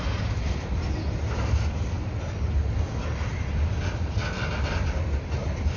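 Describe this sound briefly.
Covered hopper cars of a slow-rolling freight train passing close by: a steady low rumble of steel wheels on the rails, with occasional short clicks and clanks.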